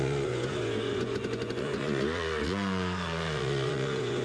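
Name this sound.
dirt bike engine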